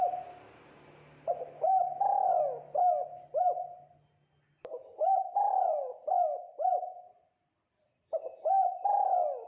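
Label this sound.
dove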